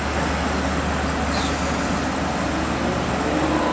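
A loud, steady rushing hiss of air from the stopped LIRR C3 bi-level train's pneumatic system, swelling in at the start and fading out after about four seconds.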